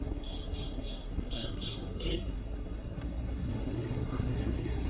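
Motorcycle engine running steadily while riding, with road noise. A string of short high beeps comes in quick succession in the first couple of seconds.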